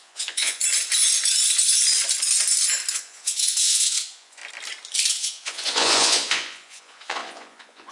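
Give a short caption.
Dishes and cutlery clinking and clattering as they are handled and put away.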